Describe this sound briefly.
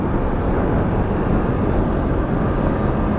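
Wind rushing over a motorcycle rider's helmet at speed, with the single-cylinder engine of a Husqvarna Vitpilen 250 running underneath, its pitch rising and falling with the throttle.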